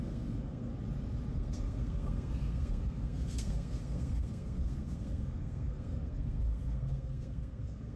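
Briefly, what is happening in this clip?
A tram running on street track, heard from inside: a steady low rumble from the wheels on the rails, with a faint high whine and a few brief clicks and knocks.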